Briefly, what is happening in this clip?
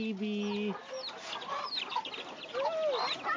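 Many caged roosters and hens clucking and crowing.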